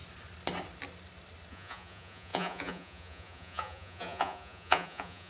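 A metal ladle scraping and knocking against a pan while gravy is scooped off cooked chicken pieces: a series of short scrapes and taps, roughly one or two a second, over a faint simmering background.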